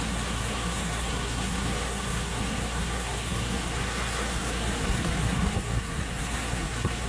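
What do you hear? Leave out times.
Briggs & Stratton portable generator's single-cylinder overhead-valve engine running steadily with no load, at about 3700 rpm, within spec.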